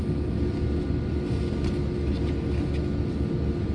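Steady low cabin drone of an Airbus A320 standing on the taxiway, its engines at idle and cabin air running, with a few faint clicks about halfway through.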